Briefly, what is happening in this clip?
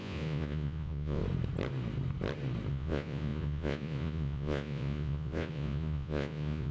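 Motorcycle engine running.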